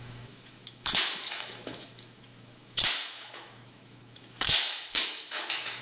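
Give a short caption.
Four sharp cracks at uneven intervals, each dying away quickly.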